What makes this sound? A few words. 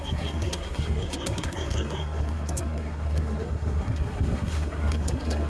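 outboard motor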